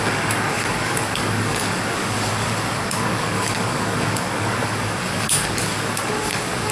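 Knitting needles clicking and tapping against each other now and then as stitches are purled, with one sharper click about five seconds in, over a faint steady hum.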